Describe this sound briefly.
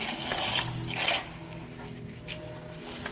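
Metal clicks and clanks of a grease gun and its hose coupler being worked onto the lever grease fittings of a John Deere 1590 grain drill.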